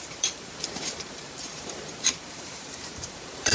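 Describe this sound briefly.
Light metallic clicks and clinks as a steel shaft is fitted into and moved in the splined hub of a Fiat 126 clutch disc by hand.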